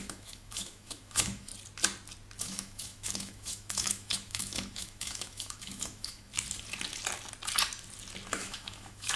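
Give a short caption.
Slime under a cracked, hardened crust being pressed and kneaded by hand: the crust crackles and crunches in many quick sharp snaps, and the slime squishes as it is squeezed.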